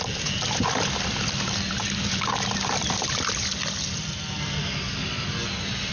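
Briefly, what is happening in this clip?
A sand-and-cement block is dipped and crumbled into a basin of water, giving repeated irregular splashes, drips and gritty sloshing.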